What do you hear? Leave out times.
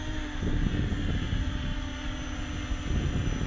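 RC tricopter's motors and propellers humming at a steady pitch.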